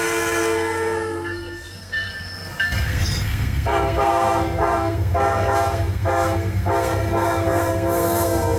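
Train horns: a held two-note horn that stops about one and a half seconds in, then an approaching Amtrak diesel locomotive's multi-note air horn sounding several blasts over the heavy rumble of the train, the last blast long.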